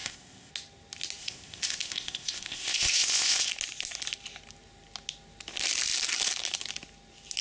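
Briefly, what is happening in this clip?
Clear plastic packaging bags crinkling and rustling in irregular bursts as they are handled and opened to unwrap gloves.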